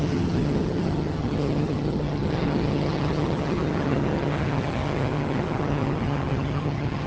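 Wind buffeting the microphone over heavy surf breaking on the rocks: a steady, dense rush of wind and crashing sea.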